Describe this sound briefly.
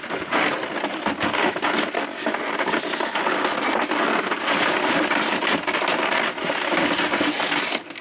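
A cardboard box being opened and handled: the lid and flaps rub, and the clear plastic tray inside crackles, with many sharp clicks and crinkles throughout.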